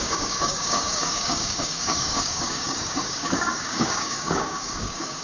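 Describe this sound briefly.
Small industrial saddle-tank steam locomotive moving slowly, with a steady hiss of steam over a low, uneven rumble.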